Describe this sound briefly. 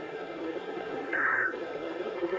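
RadioShack NOAA weather radio sounding the Emergency Alert System end-of-message code.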